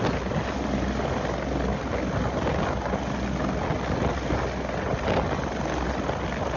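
Bell 430 twin-turbine helicopter running on the ground with its main and tail rotors turning, a loud, steady engine and rotor noise with a low hum.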